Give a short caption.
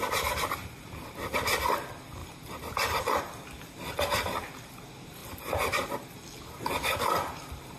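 Kitchen knife slicing raw steak on a wooden cutting board.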